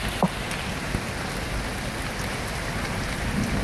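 Steady rain falling during a night thunderstorm, with scattered drop ticks and one sharp click about half a second in.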